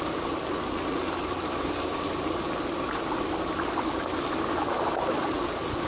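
Steady splashing wash of a lake fountain's spray with a faint steady hum under it, and a few small clicks from a spinning reel being handled and wound about halfway through.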